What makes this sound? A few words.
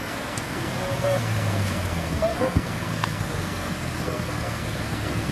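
car engine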